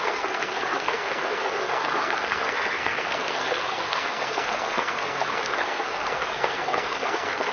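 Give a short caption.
A field recording of running water, a steady hiss, played back through an equalizer whose narrow boost sweeps slowly upward from the low mids to the very top.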